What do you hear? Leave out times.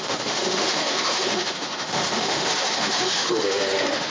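Paintbrush scrubbing blue oil paint onto a canvas, a scratchy rubbing.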